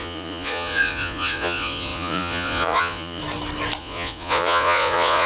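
Metal ladle stirring and scraping through thick, nearly finished milk pudding in a pan, the strokes louder near the end.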